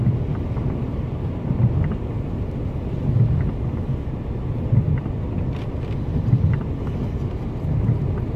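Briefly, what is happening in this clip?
Storm wind and sea heard from inside a parked car's cabin.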